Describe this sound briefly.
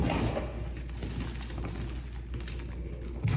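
Soft pasted chalk blocks crumbling and crunching as hands squeeze them into powder.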